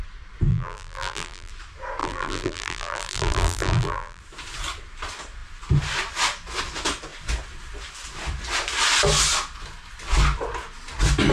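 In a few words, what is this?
handling noise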